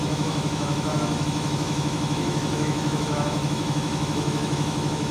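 A steady low mechanical hum, unchanging in level.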